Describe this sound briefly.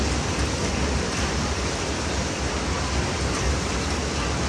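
Steady rain together with the rush of the flooded Bagmati River: a constant, even noise with no breaks.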